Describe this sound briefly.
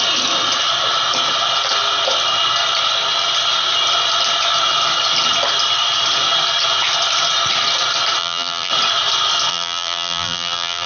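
Soap-lathered hands rubbing together, making many soft wet clicks.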